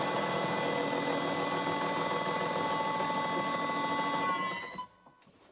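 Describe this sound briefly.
Old lathe spindle driving an 80 mm six-insert face mill through a light finishing cut on a metal block: a steady mechanical whine over cutting noise.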